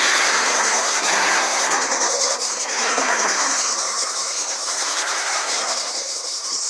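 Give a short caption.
Cars passing on a road close by.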